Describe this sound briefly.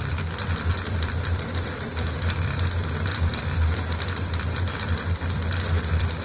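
Custom CoreXY 3D printer running a high-speed print at 600 mm/s with 80k acceleration: the stepper motors and belt-driven print head make a fast, continuous rattling buzz as the head darts back and forth, over a steady hum.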